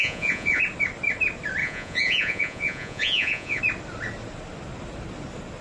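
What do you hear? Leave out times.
Small pet parrots chirping.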